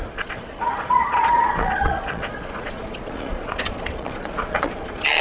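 A rooster crowing faintly, one drawn-out call. Near the end a much louder rush of noise cuts in suddenly.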